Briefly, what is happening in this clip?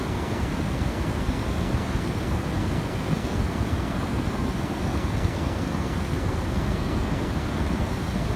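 Wide waterfall and its whitewater rapids rushing steadily over and between large boulders, a continuous even rush of water.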